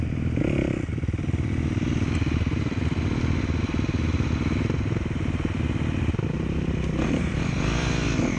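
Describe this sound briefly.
Motocross dirt bike engine heard from on board while riding the track.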